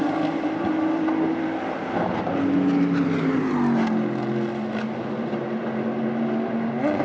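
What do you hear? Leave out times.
GT3 race car engines on a circuit. The engines pull up through the gears with sharp upshifts, and several cars pass at speed, the note dropping in pitch as each goes by.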